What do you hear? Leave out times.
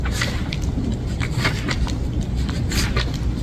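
Footsteps on a hard, polished floor: irregular sharp clicks over a steady low rumble.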